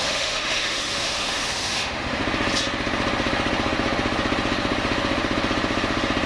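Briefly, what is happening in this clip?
Homemade circular saw bench running steadily, its large blade ripping a coconut log lengthwise.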